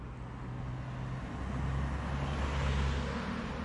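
A car driving past on the road: a low engine hum and tyre rush that build to their loudest about three seconds in, then begin to fade.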